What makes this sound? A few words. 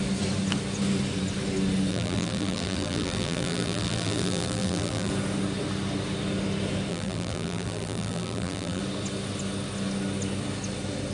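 truck engine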